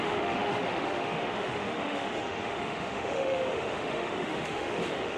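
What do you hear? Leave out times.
Amtrak Amfleet passenger cars rolling past along the platform track: a continuous loud rumble of steel wheels on rail, with some clicking over the rail joints.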